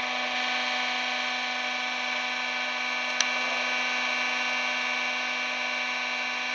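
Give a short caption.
Hydraulic notching machine's pump motor running with a steady hum, idling while no cut is made.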